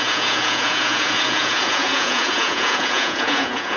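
Small belt-driven metal lathe cutting a metal spacer down to length, the tool throwing hot chips: a loud steady cutting noise over the lathe's running hum, easing off near the end.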